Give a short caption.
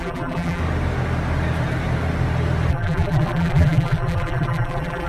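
A train's low, steady engine hum as the railcar draws in to couple.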